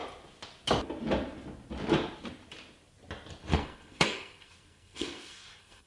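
A string of sharp knocks and clatters, about eight in all, from a 3D-printed plastic picture frame and its power cable being handled against a wall, dying away near the end.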